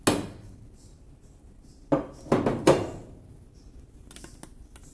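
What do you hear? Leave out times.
Kitchen dishware clattering.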